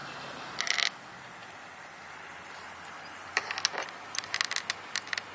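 Steady outdoor hiss with one short rasping sound about a second in, then a cluster of sharp ticks and clicks in the middle.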